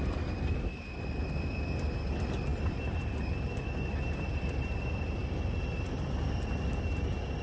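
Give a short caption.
Side-by-side utility vehicle driving along a gravel trail, heard from inside the cab: a steady low engine and tyre rumble with a constant high whine over it and scattered small ticks.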